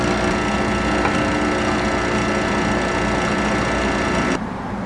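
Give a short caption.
Capsule espresso machine's pump running as a shot pours into a glass, vibrating hard enough to shift the glass, with liquid trickling.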